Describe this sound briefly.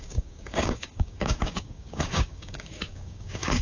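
Glossy slime being stretched, squeezed and folded by hand, making irregular sharp clicks and pops.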